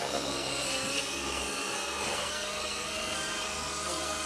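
ALIGN T-REX 700 Nitro radio-controlled helicopter in flight: its two-stroke glow engine runs at high revs along with the rotor. The engine note rises and falls slightly in pitch as the helicopter manoeuvres.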